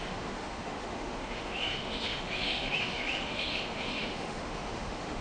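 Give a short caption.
Outdoor nature ambience.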